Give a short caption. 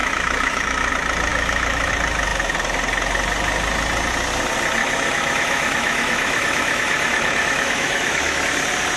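Band sawmill running steadily.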